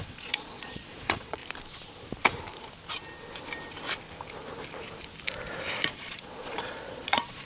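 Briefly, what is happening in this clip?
Steel blade of a Cold Steel Special Forces shovel chopping into soil and a large root, a dozen or so sharp strikes at irregular intervals.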